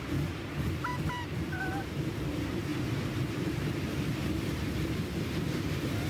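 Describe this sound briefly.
Haunted-house ride train running along its track in a dark tunnel: a steady low rumble.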